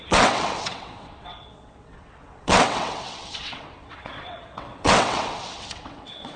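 Three semi-automatic carbine shots fired slowly from the prone position, about two and a half seconds apart, each trailing off in echo.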